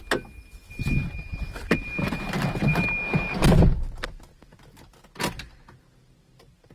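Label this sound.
car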